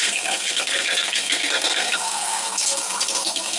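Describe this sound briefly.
Bathroom tap running into a sink while plastic exhaust-fan parts are scrubbed with a paintbrush under the stream, with many light clicks and clatters of plastic against the basin.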